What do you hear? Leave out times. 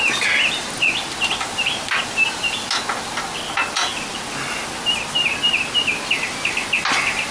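Hand ratchet wrench working a side-step mounting bolt: a few single clicks spaced well apart.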